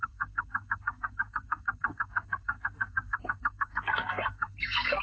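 Rapid, even chirping, about six short chirps a second, stopping near the end, with a brief rustle of noise just before it stops.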